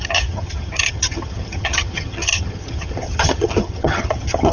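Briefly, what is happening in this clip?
Irregular light clicks, taps and scrapes of wooden ice-cream sticks being handled and set down on a board.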